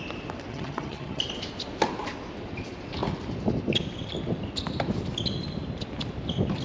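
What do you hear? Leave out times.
Tennis rally on a hard court: sharp pops of balls struck by rackets and bouncing on the court at uneven intervals.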